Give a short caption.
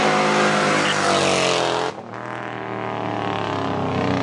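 Cars doing burnouts, engines revved hard while the tyres spin on the tarmac.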